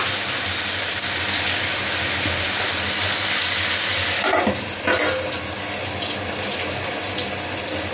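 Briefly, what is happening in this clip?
Paneer, tomato and onion sizzling in oil in a frying pan.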